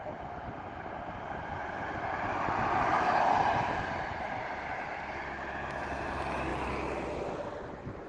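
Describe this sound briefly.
Ambulance passing close by with its siren sounding and its engine and tyres running.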